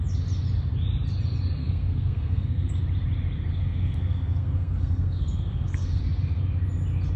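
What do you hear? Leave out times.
Small birds chirping.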